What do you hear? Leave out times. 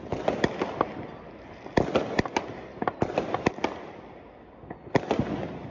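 Many fireworks going off across the neighbourhood: a near-continuous barrage of bangs and crackling.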